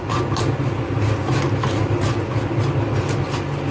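Fingers mixing curd and spice powder into a wet paste in a stainless steel bowl: soft squelching with light irregular clicks against the metal, over a steady low hum.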